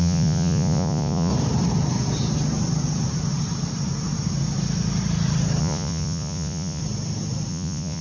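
A steady low engine hum, easing off a little after about six seconds, over a constant high hiss.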